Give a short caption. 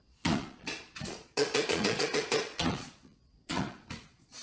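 About a dozen sharp, irregular knocks and taps.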